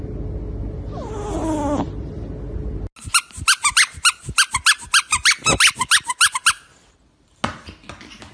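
A sleeping pug puppy gives a soft whimper that falls in pitch. Then comes a quick, loud run of short high-pitched squeaks, about four a second for some three seconds, followed by a single knock and a few light taps.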